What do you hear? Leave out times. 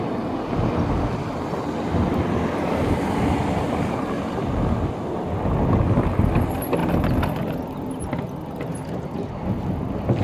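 Outdoor noise picked up by a smartphone microphone.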